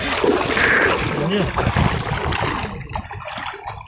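Shallow seawater sloshing and trickling around people wading, fading toward the end, with faint voices in the first couple of seconds.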